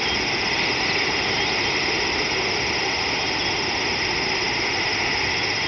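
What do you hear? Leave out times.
Steady outdoor ambience picked up by an open microphone: a constant hiss and drone with a high, even insect-like band, and a few faint short chirps scattered through it.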